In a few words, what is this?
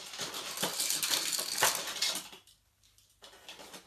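toy car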